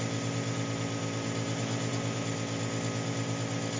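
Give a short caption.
An engine running steadily with a rapid knocking pulse.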